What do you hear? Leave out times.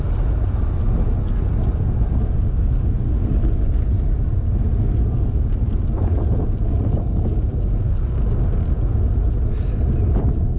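Wind rushing over a bike-mounted action camera's microphone with a constant low road rumble from a fixed-gear bicycle rolling over cracked asphalt.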